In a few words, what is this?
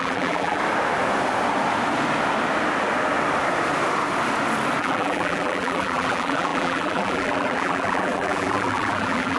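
traffic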